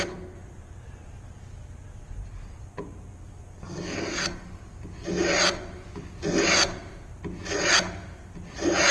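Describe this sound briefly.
Block plane shaving the edge of a wooden board held in a vise, cutting a 45-degree bevel with slow forward passes.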